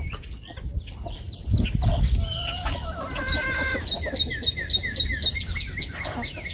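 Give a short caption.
Chickens clucking and calling, uneasy at eagles circling overhead.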